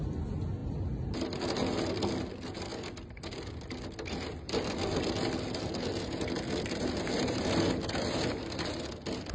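Torrential rain driven by strong wind in a severe thunderstorm, a dense hiss of pelting water. It turns abruptly louder and sharper about one and a half seconds in and drops back to a quieter wash near the end.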